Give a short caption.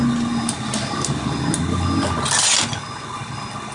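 Light metal clicks and clinks as a bolt stacked with steel ball bearings is handled and fitted by hand, over low handling bumps.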